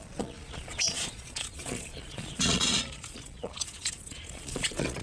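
Close-miked eating sounds: mouth clicks and smacks of chewing, with a louder noisy burst lasting about half a second near the middle.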